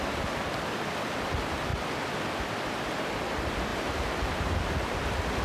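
Steady rush of a fast, shallow mountain river running over rocks, with wind buffeting the microphone in low rumbling thumps that come more often near the end.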